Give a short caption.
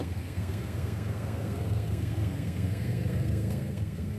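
Busy street ambience.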